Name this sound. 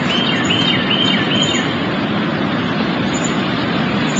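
bird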